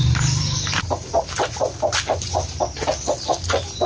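Chicken clucking in a quick, steady run of short notes, about five a second. Two sharp knocks come in the first second.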